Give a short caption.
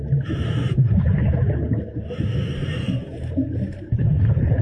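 Scuba regulator breathing underwater: three short hissing breaths in, between long rumbling gushes of exhaled bubbles.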